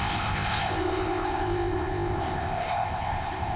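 Train horn sounding one long steady blast, starting about half a second in, over the continuous rumble and hiss of a train running at speed.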